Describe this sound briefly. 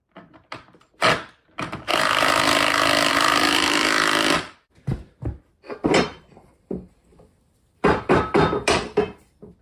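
Cordless impact driver hammering 6-inch by 1/4-inch lag screws into a wooden frame: a few short bursts.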